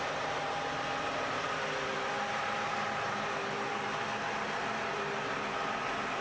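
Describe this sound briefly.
Caterpillar 988H wheel loader's diesel engine idling steadily, a low drone with a few steady whining tones over it, heard up close beside the machine's frame.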